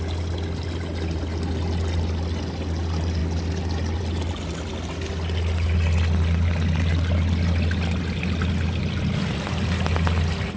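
Spring water trickling from a mossy rock face and running along a split-pipe channel, pouring off its end onto stones and gravel, with a steady low rumble underneath.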